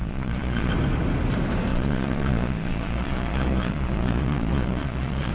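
Steady low rumble of a car ferry under way, heard on its open deck: engine and wake noise mixed with wind on the microphone.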